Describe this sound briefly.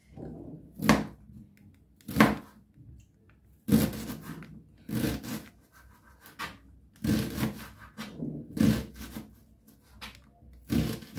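Kitchen knife chopping a red onion on a plastic cutting board.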